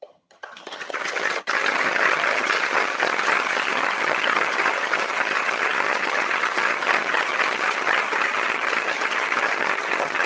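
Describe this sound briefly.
Audience applauding.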